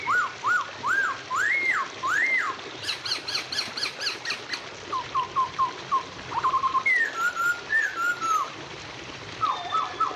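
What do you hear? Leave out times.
Poksay hongkong (Chinese hwamei) singing loudly in a tutor recording: phrases of whistled notes that swoop up and down, mixed with quick chattering trills, over the steady rush of flowing water.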